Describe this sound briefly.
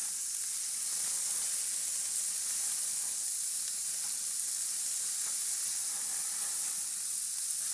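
Köfte and lamb sausages sizzling on a grill grate over open flames: a steady hiss with a few soft crackles.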